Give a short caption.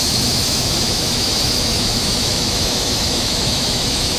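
A CR400BF-A Fuxing high-speed train rolling past with a steady rumble.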